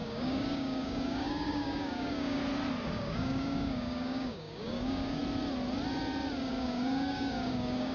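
Small FPV quadcopter's motors and propellers, picked up by its onboard camera: a steady hum with a higher whine that rises and falls as the throttle changes, dipping briefly in pitch and level a little before the middle.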